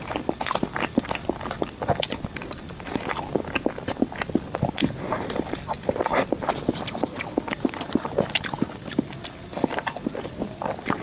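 Close-miked eating of a soft dessert: irregular clicks and smacks of biting and chewing.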